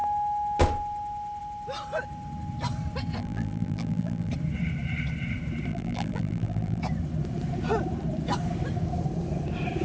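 Mini Cooper engine running with a steady low rumble. The car door shuts with a loud clunk about a second in, followed by scattered light clicks and knocks from inside the car.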